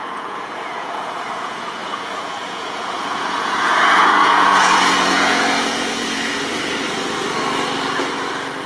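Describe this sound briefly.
A passing engine.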